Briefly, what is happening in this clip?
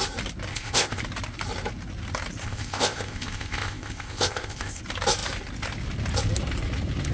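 Knife chopping fresh green leeks on a cardboard sheet: irregular crisp cuts and clicks of the blade through the stalks.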